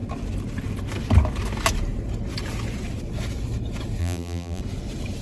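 Steady low rumble of a car's engine idling, heard from inside the cabin, with a soft thump about a second in and a sharp click half a second later.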